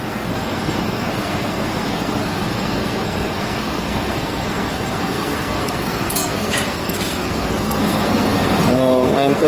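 Ford F-150's engine idling steadily, warming up after an automatic transmission oil and filter change so it can be checked for leaks. A man's voice starts near the end.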